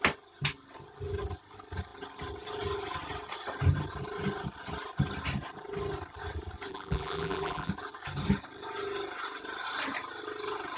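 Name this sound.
laminating roller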